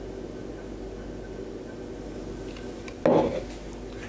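One sharp knock about three seconds in, with a short ring after it, as the plastic Nutribullet blender cup is set down on the kitchen counter; before it only a faint steady room hum.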